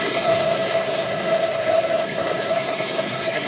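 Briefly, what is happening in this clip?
Bandsaw running and cutting a laminated hardwood blank, the blade ripping along marked lines to remove waste. A steady machine whine that drops away and returns several times through the cut.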